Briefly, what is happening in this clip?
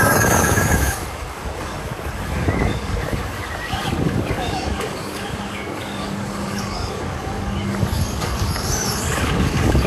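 Traxxas Slash RC short-course truck driving on a dirt track, its electric motor whining up and down in pitch as it speeds up and slows.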